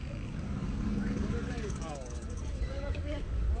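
Low rumble of vehicle engines and street traffic, with people talking over it.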